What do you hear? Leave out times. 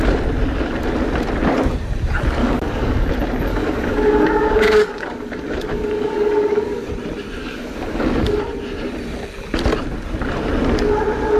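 Mountain bike rolling down a dirt trail: wind rushing over the microphone and tyre rumble, with a steady humming tone that cuts in and out several times and a few sharp knocks.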